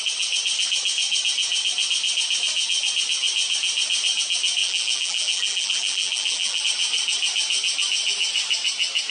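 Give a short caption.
Cicada calling.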